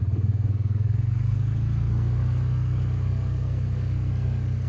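Side-by-side utility vehicle's engine running while driving. It starts as a low pulsing chug and smooths into a steady hum about one and a half seconds in.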